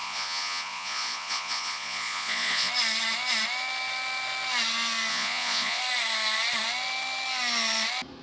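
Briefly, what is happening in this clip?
A small handheld electric power tool, such as a rotary tool, switched on with a click, spinning up and running with a pitch that wavers as it is loaded.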